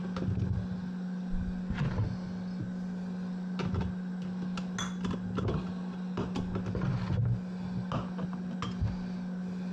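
Cooked new potato pieces dropped with kitchen tongs through a plastic funnel into glass jars: scattered light knocks and clinks of potato, tongs and glass. A steady low hum runs underneath.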